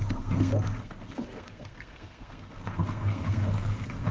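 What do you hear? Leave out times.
River current rippling and splashing close against a kayak, with a steady low hum underneath.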